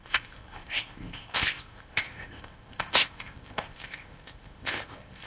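Wet chewing and crunching of a creature feeding on a body: irregular smacks, clicks and squelches of tearing flesh.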